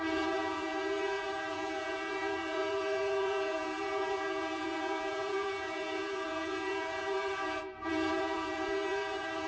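Edmonton Oilers arena goal horn blowing one long, steady blast of several notes together, broken off for a moment about seven and a half seconds in before sounding again.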